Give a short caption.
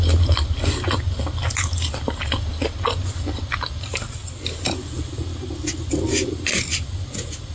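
Close-miked chewing of a bite of spicy stir-fried pork cartilage wrapped in a perilla leaf with rice.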